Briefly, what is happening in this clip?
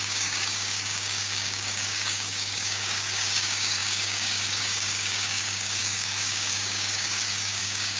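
Egg- and flour-coated chicken strips sizzling steadily in shallow oil in a non-stick frying pan, with a steady low hum underneath.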